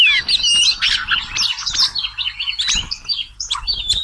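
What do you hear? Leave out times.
Oriental magpie-robins calling in a rapid run of short chirps and chattering notes that rise and fall, thickest in two loud spells, with scattered clicks and knocks among them.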